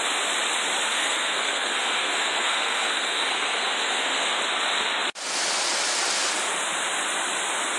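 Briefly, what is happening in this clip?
Steady rushing of a shallow, rocky forest stream, with two abrupt breaks where the recording cuts from one clip to the next.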